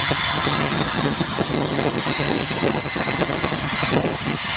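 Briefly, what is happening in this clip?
Boeing 747-400 jet engine spooling up during start.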